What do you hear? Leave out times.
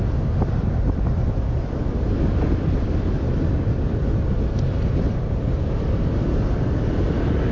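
Wind buffeting the microphone of a moving scooter.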